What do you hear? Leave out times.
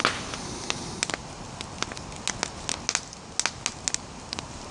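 Campfire crackling: irregular sharp pops and snaps.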